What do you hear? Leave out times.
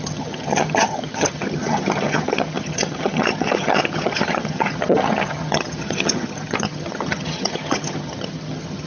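A person chewing.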